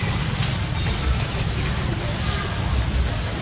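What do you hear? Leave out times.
Insects droning in a steady high-pitched chorus, with a low uneven rumble underneath.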